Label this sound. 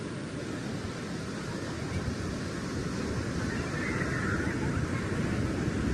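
ocean waves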